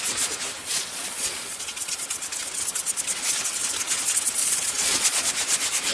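Small paintbrush's bristles brushing wet lacquer onto a wooden board: a faint, quick back-and-forth swishing.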